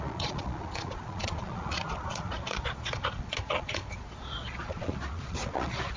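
Scissors snipping through suede fabric in a series of irregular cuts, the sharpest snip about halfway through.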